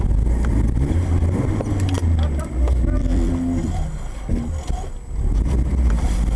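Off-road 4x4's engine running with a loud low rumble that rises and falls as the vehicle moves, working to free a second 4x4 stuck on a log.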